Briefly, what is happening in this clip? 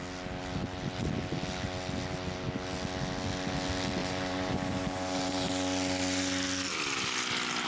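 Small 52cc engine of a motorized bicycle kit, about 2 horsepower, running under way.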